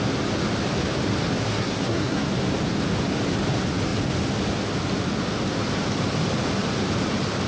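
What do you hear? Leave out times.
Steady, even rush of water noise from sea surf and light rain falling on a pool, with no single sound standing out.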